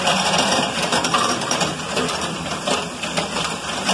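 LEGO Technic Great Ball Contraption modules running: motor-driven conveyor belts, gears and a stepper lift going steadily, with many small clicks and rattles of plastic parts and balls moving through them.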